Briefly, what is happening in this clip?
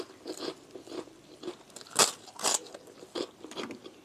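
A crisp Indonesian kerupuk cracker being bitten and chewed close to the microphone: a run of sharp, irregular crunches.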